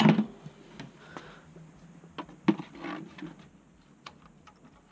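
Tools and parts being handled while working under a car: a loud knock just after the start, then scattered clicks and knocks, the sharpest about two and a half seconds in.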